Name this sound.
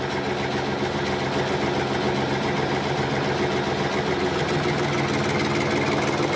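engine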